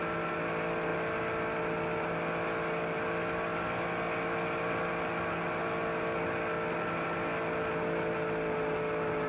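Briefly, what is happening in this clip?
Radio-controlled helicopter's motor and rotor running steadily in flight, heard up close from a camera mounted on the helicopter: a constant drone with a slight waver in pitch.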